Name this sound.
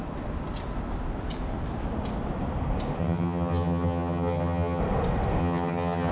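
train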